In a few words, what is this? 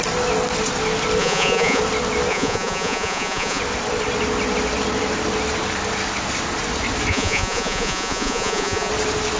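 insect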